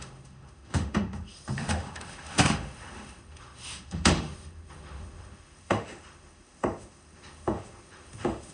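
Glass door of a Kumtel countertop electric oven opened and a metal baking tray of cookies pushed in, with several clunks and two loud bangs around the middle as the tray goes in and the door shuts. After that, a knife cuts a log of cookie dough into pieces, knocking on a wooden board about once a second.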